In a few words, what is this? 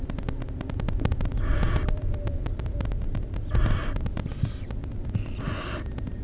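barn owl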